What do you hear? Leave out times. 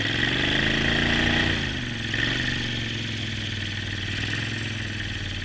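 A jon boat's motor running under way, its pitch rising and falling several times as the throttle is worked, over a steady hiss.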